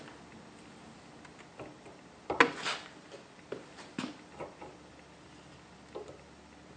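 Scattered light metal clicks and knocks as the worm shaft and valve assembly of a Ford power steering gearbox is handled and worked out of its housing by hand. The sharpest knock comes a little under two and a half seconds in, with a few softer clicks after it.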